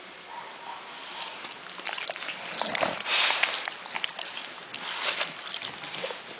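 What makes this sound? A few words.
dog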